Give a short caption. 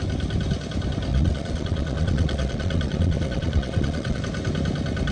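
Single-cylinder diesel engines of Kubota two-wheel walking tractors running steadily with a fast, even chugging while pulling trailers loaded with rice sacks.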